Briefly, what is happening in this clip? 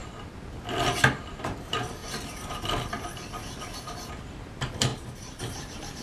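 Sharpening stones on the guide rods of a clamped knife sharpener, stroked along both sides of a Gerber multi-tool's knife blade to polish the edge. Repeated scraping strokes in irregular runs, with brief pauses.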